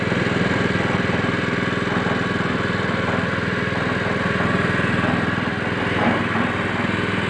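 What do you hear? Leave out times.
Honda GX160 single-cylinder four-stroke engine running steadily at a constant speed, driving a concrete mixer through its belt and pulley.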